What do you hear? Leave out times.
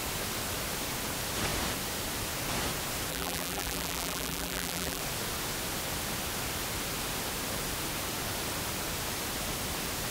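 Loud, steady static hiss like white noise, brightest in the high range, with no other sound standing out.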